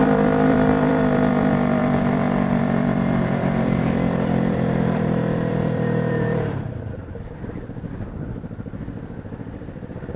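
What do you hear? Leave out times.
Kawasaki Ninja 250R parallel-twin engine heard from on the bike while riding.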